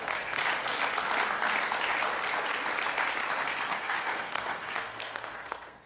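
Concert audience applauding, a dense steady clapping that thins out near the end and then cuts off suddenly.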